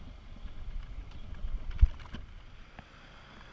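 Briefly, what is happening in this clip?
Wind rushing and buffeting over the camera microphone on a moving motor scooter on a rough, potholed road.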